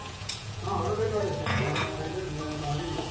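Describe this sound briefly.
Chopped tomato and onion sizzling in oil in a nonstick frying pan while a wooden spatula stirs in the spice powder, scraping the pan with a few sharp knocks.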